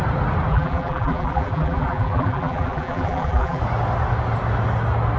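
Wind rumbling on the microphone, with a steady low hum that grows stronger about halfway through.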